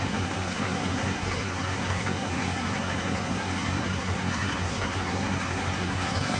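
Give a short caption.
Mini excavator's engine idling steadily, an even low hum.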